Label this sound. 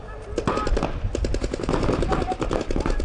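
paintball marker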